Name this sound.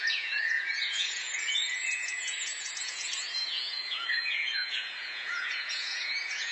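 songbird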